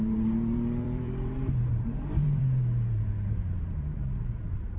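Audi A6 engine heard from inside the cabin while driving: the revs climb as the car accelerates, there is a shift about two seconds in, and then the revs fall steadily as the car eases off.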